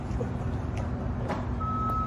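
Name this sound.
backup alarm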